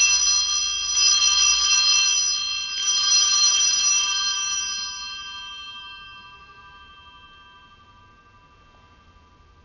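Altar bells rung at the elevation of the host during the consecration: bright, high ringing tones, struck again a couple of times in the first few seconds, then fading away slowly.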